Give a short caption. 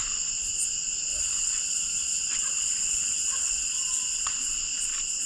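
Night insect chorus, with crickets trilling steadily at several high pitches, under scattered faint clicks.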